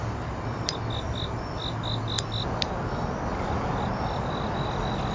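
Crickets chirping: a run of short, evenly spaced chirps about four a second, settling into a steadier trill, over a low steady rumble, with a couple of faint clicks.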